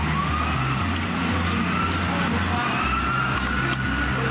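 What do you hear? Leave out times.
Emergency vehicle sirens wailing, their rising and falling tones overlapping one after another over a steady wash of street noise.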